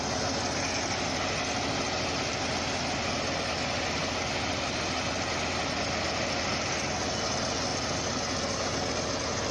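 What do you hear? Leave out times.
Mini crawler-track combine harvester running steadily as it cuts and threshes rice, its engine and machinery making a dense, even mechanical noise.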